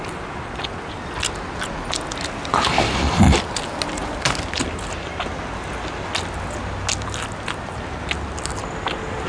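A person biting into and chewing a sandwich: small scattered crunches and clicks of chewing, with one louder low sound about three and a half seconds in.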